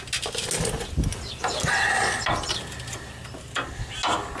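Hand tool clicking and scraping on a rusty steel brake line fitting under a truck frame: a handful of short, sharp metallic clicks, the loudest about two and a half and four seconds in.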